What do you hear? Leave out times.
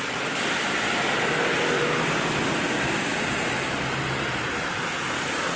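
Traffic passing on a rain-soaked road: tyres hissing through standing water over the low rumble of engines, including a bus, with rain falling.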